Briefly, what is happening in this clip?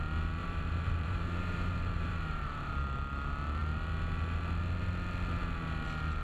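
Electric motor and propeller of a HobbyZone Champ RC plane whining steadily, heard from a camera riding on the plane, the pitch wavering slightly up and down.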